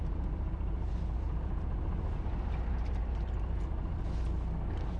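Fishing boat's engine idling: a steady low rumble, with a few faint ticks over it.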